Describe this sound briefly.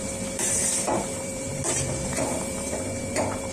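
A metal spatula knocking and scraping lightly against a steel kadai, about half a dozen separate clicks, as pieces of pointed gourd are stirred into a curry gravy, over a faint steady hum.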